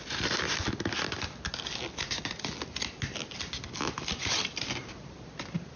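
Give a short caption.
Thin cereal-box cardboard being handled and folded in half by hand, crackling and rustling as it bends and is creased.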